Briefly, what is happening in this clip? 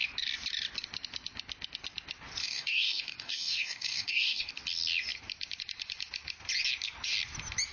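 Recorded swiftlet calls played through a horn tweeter driven by a NESTPRO BS-20 swiftlet-house amplifier.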